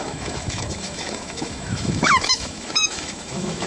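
Five-week-old Great Bernese puppies padding and scrabbling over pea gravel, a steady rustle of small paws on loose stones. A short high-pitched rising cry comes about halfway through, with a brief thin squeak soon after.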